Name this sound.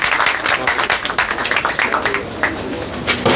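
applause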